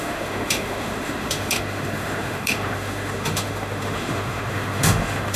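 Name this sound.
dripping water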